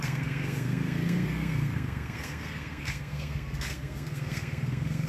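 Low, steady engine rumble of a road vehicle running close by, swelling about a second or two in, with a few faint ticks over it.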